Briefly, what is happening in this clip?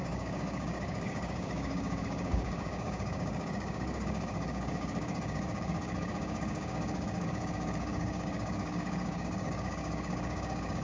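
Hydraulic excavator's diesel engine running steadily with a rattling clatter as the machine works.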